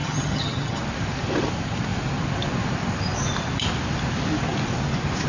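Steady low outdoor background rumble with a few faint, short high chirps and two sharp clicks.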